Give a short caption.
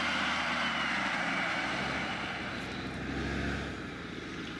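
Leopard 1-based tracked armoured vehicles driving on a sandy track, their ten-cylinder diesel engines running steadily with a high whine over the low engine note.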